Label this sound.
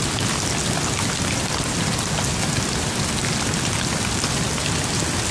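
snowfall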